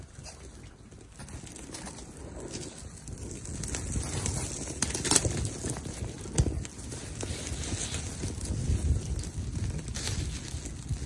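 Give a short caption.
Small campfire catching again after being smothered: kindling crackling with scattered sharp snaps over a low rush of flame that grows steadily louder.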